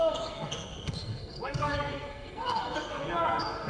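Basketball shoes squeaking on a hardwood court in short, high-pitched chirps during live play, with a basketball bouncing.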